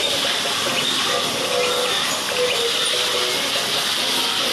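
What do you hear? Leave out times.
Steady, even high-pitched hiss of outdoor ambience, with a faint lower murmur beneath it.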